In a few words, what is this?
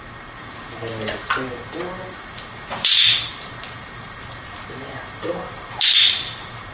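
clicker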